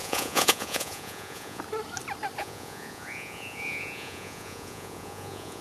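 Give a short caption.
Bantam chickens calling quietly, with short chirps and clucks now and then, over a soft outdoor hush.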